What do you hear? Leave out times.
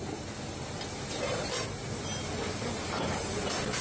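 Aluminium kadhai spinning on a lathe as a hand-held cutting tool shaves its outer surface.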